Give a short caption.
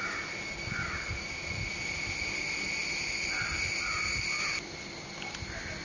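Short bird calls, crow-like caws, several times over a steady high-pitched drone. The drone grows louder.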